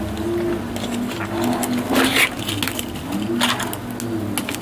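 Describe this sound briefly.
Irregular clicks and taps of small plastic parts being handled and pressed together as the front end of a Tamiya TT-01 radio-controlled car chassis is reassembled by hand.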